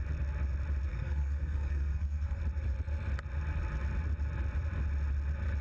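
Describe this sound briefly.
Wind buffeting a GoPro HD2's microphone on a moving road bicycle: a loud, steady low rumble.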